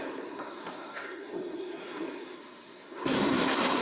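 A heavily loaded barbell, about 785 pounds of plates, dropped from lockout onto wooden blocks: a loud crash and rattle of plates and bar about three seconds in, after a few seconds of lighter noise and clicks.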